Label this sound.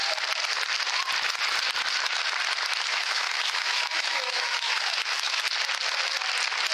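audience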